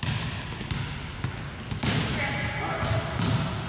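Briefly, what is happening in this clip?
Volleyballs being struck and bouncing on a hardwood gym floor.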